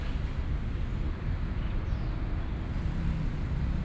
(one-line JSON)
{"title": "康樂里, Zhongshan District - Sitting in the park", "date": "2014-02-06 14:02:00", "description": "Sitting in the park, Environmental sounds, Construction noise, Traffic Sound, Binaural recordings, Zoom H4n+ Soundman OKM II", "latitude": "25.05", "longitude": "121.52", "timezone": "Asia/Taipei"}